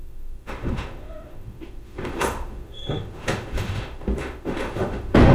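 Wooden door with a glass pane being opened and closed: a run of clicks and knocks from the handle and latch with footsteps, then the door shut with a loud knock near the end.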